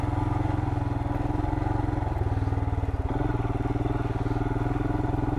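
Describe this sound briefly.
Royal Enfield Himalayan's 411 cc single-cylinder engine running steadily as the bike is ridden along a rough dirt trail.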